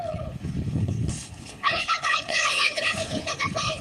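Children's high-pitched voices calling out in long, wavering, drawn-out tones. A short low rumble comes about a second in.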